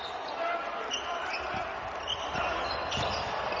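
Basketball being dribbled on a hardwood court, a few separate bounces, with faint court noise in a largely empty arena.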